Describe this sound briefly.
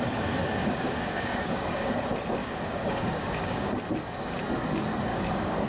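Streetcar of the Nagasaki Electric Tramway running along street track, heard from inside the front of the car: a steady rolling rumble of wheels and motor, with scattered knocks from the wheels on the rails.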